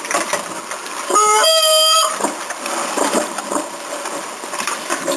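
Goose call blown by a hunter: one loud honk that breaks from a low note up to a higher one about one and a half seconds in, then a few short, quieter notes.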